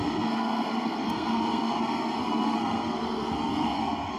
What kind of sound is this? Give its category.
Sound effects > Vehicles